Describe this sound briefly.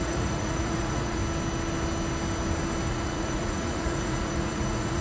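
Bixler 3's electric motor and pusher propeller running at a steady cruise throttle: a steady hum made of several even tones over a rush of wind on the onboard camera.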